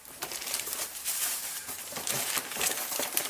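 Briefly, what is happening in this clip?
Plastic wrapping and cardboard packaging crinkling and rustling as parts are handled.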